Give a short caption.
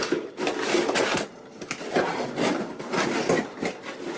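Objects being handled up close: irregular bursts of knocks and rustling noise.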